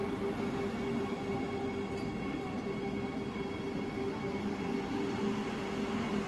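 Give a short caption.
Karnavati Express passenger train running on the track, heard at an open coach door: a steady rumble of wheels on rails with a humming tone.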